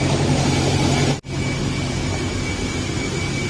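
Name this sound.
machine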